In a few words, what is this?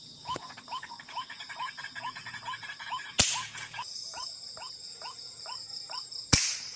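waterhen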